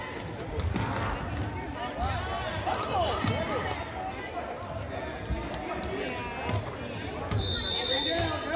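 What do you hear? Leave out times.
Basketball bouncing repeatedly on a hardwood gym floor during play, echoing in the hall.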